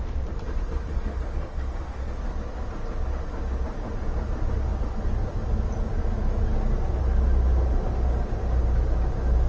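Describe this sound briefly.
A long train of garden-railway tank wagons rolling slowly backwards on track laid over a wooden shelf.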